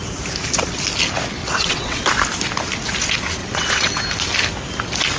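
Footsteps, about two a second, over a steady outdoor background hiss.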